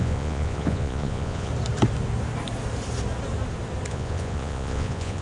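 Honeybees humming steadily around an opened nuc hive, with a few light wooden knocks as the frames are worked with a hive tool, the sharpest about two seconds in.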